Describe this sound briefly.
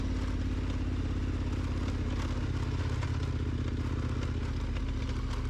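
KTM 1290 Super Adventure R's V-twin engine running at low, varying revs, the pitch rising and falling gently, while the bike rides over dirt and loose rocks. Tyres and stones clatter and scrape throughout.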